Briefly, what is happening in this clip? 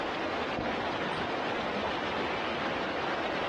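A small creek running steadily over rocks.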